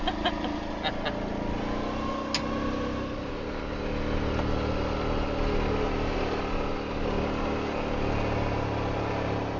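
Side-by-side utility vehicle's engine running as it drives off, with a whine that rises in the first few seconds as it speeds up, and a few light clicks and rattles early on.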